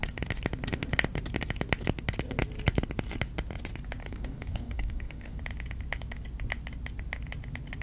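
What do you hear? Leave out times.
Long fingernails scratching and tapping over a small smooth stone close to the microphone, a dense run of fine scratches and clicks.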